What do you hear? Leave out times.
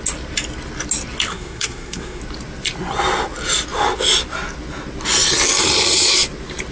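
A person slurping ramyeon noodles in several noisy pulls.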